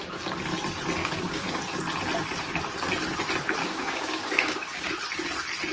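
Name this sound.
pouring liquid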